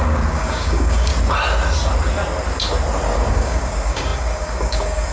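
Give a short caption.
A man sipping beer from a glass and swallowing.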